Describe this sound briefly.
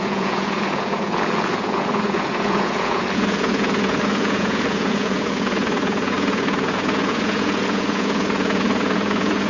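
UH-1Y Venom helicopter hovering: a steady rotor and turbine noise with a constant hum.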